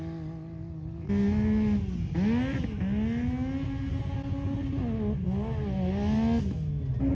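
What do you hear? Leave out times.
Side-by-side UTV engines running hard on a sand hill climb.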